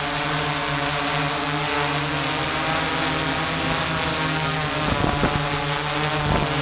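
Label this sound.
drone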